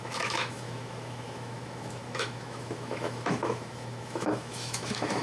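A handful of light, separate clicks and taps from craft supplies being handled on a work table, over a faint steady hum.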